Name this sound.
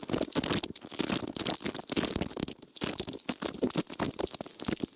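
electric arc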